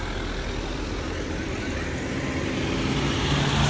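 A road vehicle's engine and tyre noise, growing steadily louder as it approaches.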